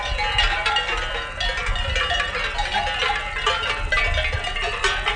Parc National des Pyrénées, France - Cowbells in the Pyrenees
Arrens-Marsous, France